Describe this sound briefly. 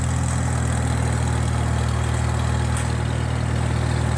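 1947 Farmall H's four-cylinder engine idling steadily.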